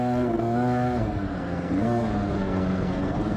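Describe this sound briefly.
A child's dirt bike engine running hard, recorded close from the handlebars. Its pitch dips and climbs back up several times as the rider works the throttle along the trail.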